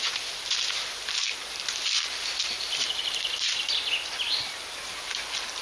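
A handful of short, irregular scuffing and rustling noises over a steady outdoor background.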